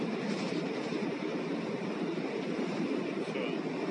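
Steady jet engine and cabin noise heard inside an airliner on the ground: an even, low rumble with a faint hum, no change in level.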